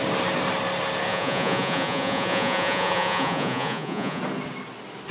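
Powder packing machine and its powder feed running: a steady mechanical noise with a steady hum that cuts out a little over two and a half seconds in. The noise then drops for about a second and a half and comes back up near the end.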